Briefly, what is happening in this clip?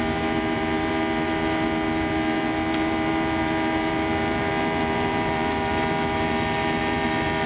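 Boeing 737-800's CFM56 turbofan engines heard inside the cabin during the climb after takeoff: a steady loud buzz made of many held tones over a rushing drone.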